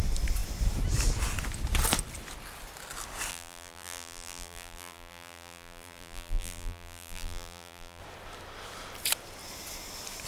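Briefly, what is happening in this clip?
Footsteps on wet beach sand, with scattered sharp clicks and knocks.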